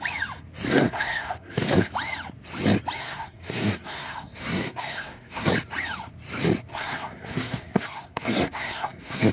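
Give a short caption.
Wooden spindle of a spring-pole sapling bow drill turning back and forth in a wooden hearth board.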